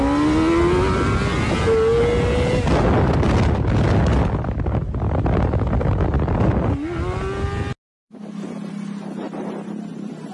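Sport motorcycle engine revving hard as the bike accelerates, its pitch climbing, under loud rushing wind and road noise. After a sudden cut, a small motorcycle engine runs at a steady lower note, with wind on the microphone.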